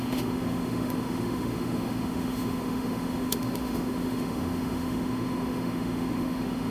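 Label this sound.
hum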